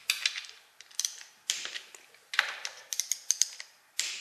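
Click-type torque wrench set to 15 ft-lb clicking off on the oil pump and water pump bolts of a Toyota 2JZ engine, with the clink of the socket being fitted onto each bolt head. A series of short, sharp metallic clicks, closest together a little past the halfway point.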